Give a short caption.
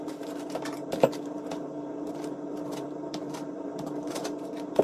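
A foil-paper wrapper crinkling as a wedge of brie is unwrapped and cut with a knife on a wooden chopping board: scattered small taps and crinkles with a few sharp clicks.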